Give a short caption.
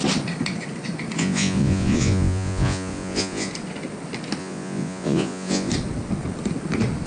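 Irregular clicks and clatter of small metal and plastic parts being handled, with a socket wrench ratcheting as locking nuts are tightened onto T-bolts of a kayak roof-rack adapter.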